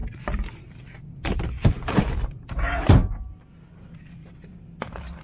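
Knocks and clatter of a bowl being taken down and handled in a small cab, with one loud clunk about three seconds in, a few lighter knocks before it and a single click near the end; a steady low hum underneath.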